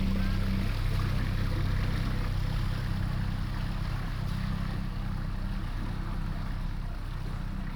bootjes komen uit het tunneltje
little boat coming out the tunnel